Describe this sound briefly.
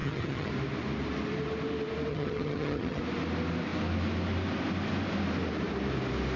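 A train at a station platform: a steady low running rumble with a whine that slowly rises and falls in pitch.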